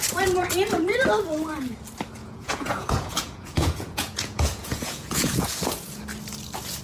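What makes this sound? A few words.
children playing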